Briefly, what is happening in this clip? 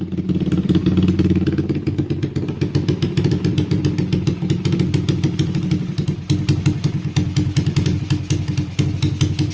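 Yamaha Jupiter Z single-cylinder four-stroke engine, bored out to 140cc, running on a test stand.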